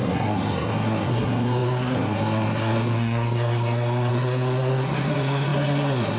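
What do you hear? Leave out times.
Semi-truck diesel engine running hard under load on a chassis dynamometer.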